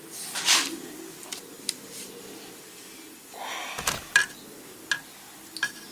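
Small metal parts being handled: a string of light clicks and taps from the miniature engine's cylinder head and valve, with a brief rustle and knock about three and a half seconds in.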